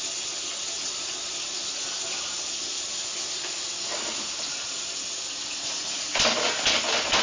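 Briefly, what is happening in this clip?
Water running and rushing in a sewer line, a steady watery hiss.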